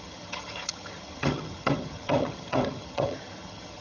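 A short run of sharp knocks: a faint click, then five evenly spaced taps a little under half a second apart, each fading quickly.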